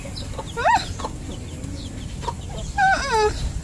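Hens calling: one short call that rises and falls about half a second in, then a longer wavering call that slides down in pitch at about two and a half seconds in.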